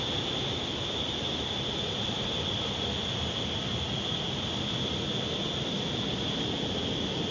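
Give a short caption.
Vertical wind tunnel for indoor skydiving running at flying speed: a loud, steady rush of air with a steady high whine over it.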